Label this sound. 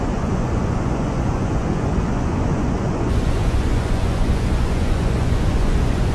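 pink noise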